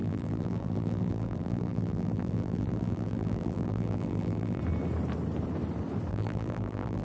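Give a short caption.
Wind buffeting the microphone of a moving motorcycle, with the bike's engine running steadily underneath.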